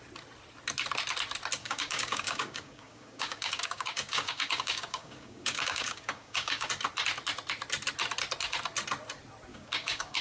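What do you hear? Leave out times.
Typing on a Qwerkywriter S typewriter-style mechanical keyboard.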